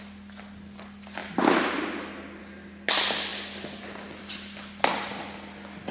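A baseball hitting hard during solo fielding drills: three sharp thumps about a second and a half to two seconds apart, then a fainter one near the end, each trailing an echo in a large hard-walled hall. A steady low hum runs underneath.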